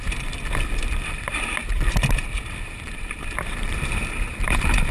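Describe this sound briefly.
Mountain bike riding down a rocky trail, heard from a camera mounted on the bike: the bike rattles, with many sharp knocks over stones and a low rumble of wind on the microphone that swells at times.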